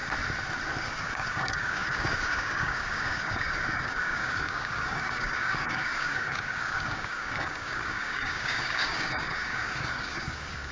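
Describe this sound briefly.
Two-stroke Zeda 80 motorized-bicycle engine running steadily as the bike rides, with wind rumbling on the microphone and scattered short clicks.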